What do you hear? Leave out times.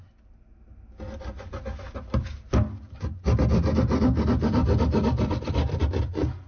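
Cordless power saw cutting through drywall in two main bursts.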